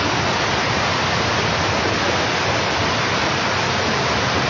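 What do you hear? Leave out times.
Muddy floodwater rushing through a street in a torrent, a steady, even rush of water that does not let up.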